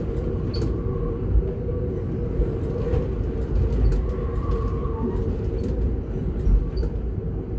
Recorded while on train going through tunnels up in a mountain pass